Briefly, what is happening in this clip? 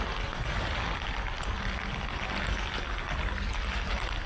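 Outdoor beach ambience: a steady rushing hiss with a low, uneven wind rumble on the microphone and scattered faint clicks.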